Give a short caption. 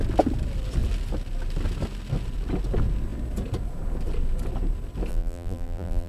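Car driving in heavy rain, heard from inside the cabin: a steady low rumble of engine and wet road.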